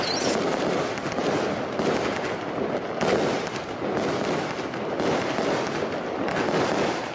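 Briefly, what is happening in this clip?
Brothers Pyrotechnics 'Fireworks Crazy' CE category 3 combination Roman candle firing a continuous rapid barrage of shots, the pops and bangs of the lifts and bursting stars following one another without a break.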